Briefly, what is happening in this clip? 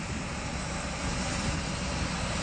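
Drilling rig of a rail-mounted foundation-setting train running, boring in mast foundations: a steady, dense mechanical drone of engine and drill.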